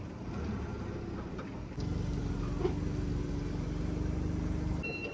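Cat forklift engine running steadily, getting louder about one and a half seconds in as it works the pallet into the trailer. Near the end, its high-pitched reversing alarm starts beeping.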